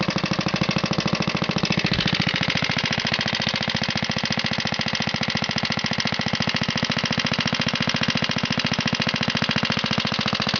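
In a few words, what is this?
small engine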